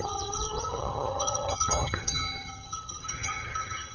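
A sheep bleats once, a single long call of about a second and a half that holds a steady pitch.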